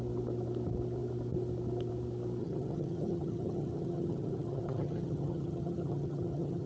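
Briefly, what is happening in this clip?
Steady hum of aquarium equipment, made of several low tones held level, with a few faint ticks scattered through it.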